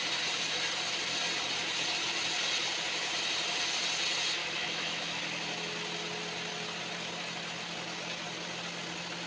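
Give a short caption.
Band sawmill running.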